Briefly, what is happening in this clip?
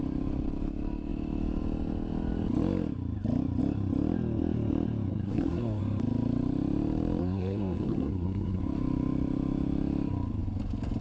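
A Kayo pit bike's YX 140cc single-cylinder four-stroke engine running hard while being ridden.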